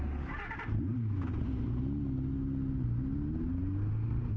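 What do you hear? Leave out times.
Suzuki GSX400F four-cylinder motorcycle engine pulling away and accelerating through city streets, its pitch rising through each gear and dropping at the shifts, over wind noise.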